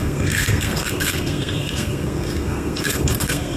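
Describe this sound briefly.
Plastic 4x4 Rubik's cube being turned by hand: faint, irregular clicks and rattles as its layers rotate and snap into place.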